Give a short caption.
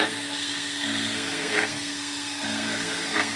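Self-built CNC mill cutting aluminium with a circular high-speed milling path.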